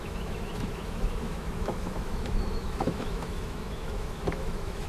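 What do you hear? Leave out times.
Honeybees buzzing steadily around an opened hive, with a few light knocks.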